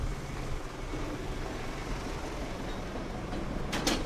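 Steady low rumble of vehicle engines and street traffic. A quick run of sharp knocks sounds about four seconds in.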